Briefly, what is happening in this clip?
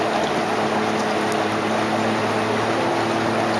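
Boat motor running at a steady hum, under a constant rush of wind on the microphone and water.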